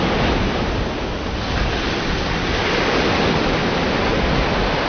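Waves breaking and washing up a sandy beach, with wind buffeting the microphone.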